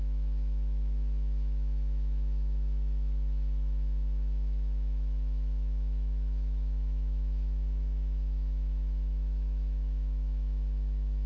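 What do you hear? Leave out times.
Steady electrical mains hum at about 50 Hz with a ladder of overtones up to about 1 kHz, unchanging and fairly loud, with no other sound over it.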